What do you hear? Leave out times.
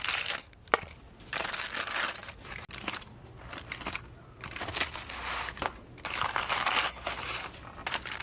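Aluminum foil crinkling and rustling in irregular bursts as foil parcels are pulled open with a spoon in a metal bowl.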